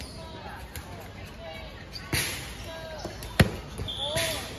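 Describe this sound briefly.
Dodgeballs smacking against players and the hard court during play: several sharp hits.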